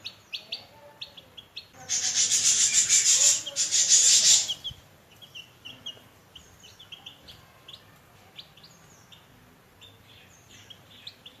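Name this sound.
chick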